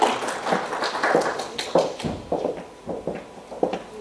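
Small audience clapping, the claps thinning out after about two seconds, then a few single footsteps on a hard floor.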